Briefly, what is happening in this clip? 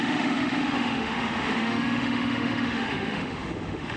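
Ten-wheel dump truck's diesel engine running while its hydraulic hoist tips the loaded bed.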